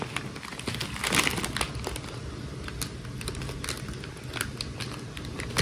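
Clear plastic wrapping and an inflatable vinyl float crinkling as they are handled, in short irregular crackles.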